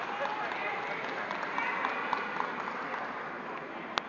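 Background chatter of many people talking at once in a large sports hall, with a few light clicks.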